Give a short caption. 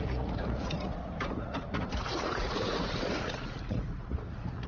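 Handling noise while a hooked bass is reeled in from an aluminium jon boat: rod and reel working, with irregular clicks and knocks, over a steady low hum.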